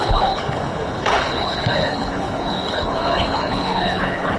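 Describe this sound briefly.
Live football match sound: faint shouts and calls from players on the pitch.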